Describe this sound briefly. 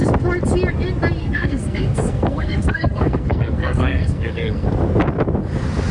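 A tour vehicle's engine running with a low rumble, under wind buffeting the microphone, with indistinct voices of people around.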